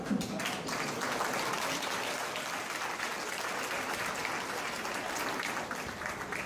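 Audience applauding in a hall, the clapping swelling about half a second in and then holding steady.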